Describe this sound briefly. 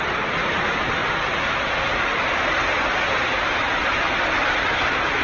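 Water rushing through an enclosed water-slide tube as a rider slides down it: a loud, steady rush without a break.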